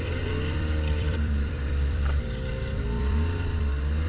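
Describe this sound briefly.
Ski-Doo snowmobile engine and track running under the rider.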